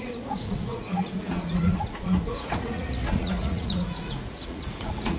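Chickens clucking, with many short high peeps falling in pitch, several a second.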